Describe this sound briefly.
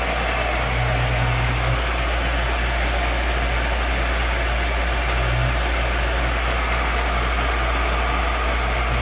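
CNC-converted X2D mini milling machine running its belt-driven spindle while an end mill cuts into a wooden board: a steady whir and cutting hiss over a low hum, with a lower hum that comes and goes.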